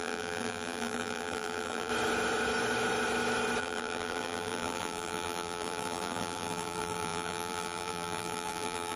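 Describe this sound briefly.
CNC wood lathe running, its motors humming as a sanding wheel polishes a turning wooden spindle.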